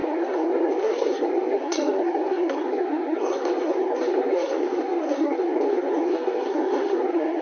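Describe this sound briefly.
Fingers picking meat out of a cooked crab's shell: scattered short clicks and small cracks of shell, over a steady background hum.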